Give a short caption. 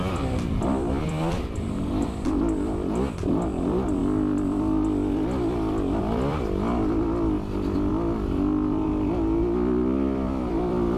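Honda CRF250RX single-cylinder four-stroke dirt bike engine under riding load, revving up and down as the throttle is rolled on and off through the gears.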